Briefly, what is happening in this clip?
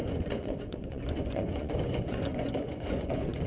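Horse-drawn carriage rolling at a trot over a sandy track: a steady rumble of the wheels with the vehicle rattling.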